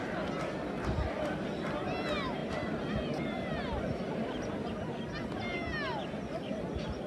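Distant chatter of players' and spectators' voices across an open football ground, with several quick downward-sweeping bird calls about two, three and five seconds in.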